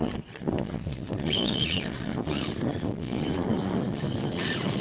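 Fishing reel being cranked against a hooked white sturgeon, its gears and drag making a dense, rapid mechanical clicking, with a brief high whine about one and a half seconds in.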